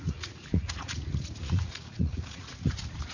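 Footsteps through wet grass and mud, about two steps a second, each a soft low thud with a light rustle.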